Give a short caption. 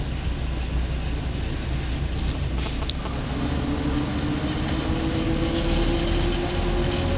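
Train running at a station, heard from inside the carriage.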